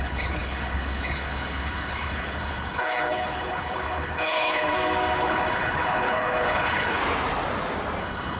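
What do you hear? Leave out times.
BNSF coal train rolling past, its hopper cars making a steady rumbling noise.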